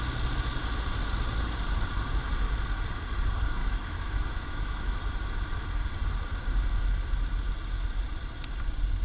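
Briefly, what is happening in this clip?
Toyota Estima Lucida turbodiesel minivan on the move, heard from beneath the car.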